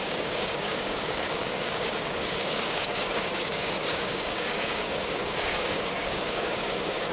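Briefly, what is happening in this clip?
Compressed-air spray gun hissing as it sprays finish onto a wooden cabinet, over a steady rushing air noise.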